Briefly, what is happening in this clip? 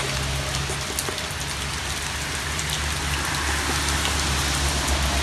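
Steady rain: an even hiss with scattered drop ticks, over a low steady hum.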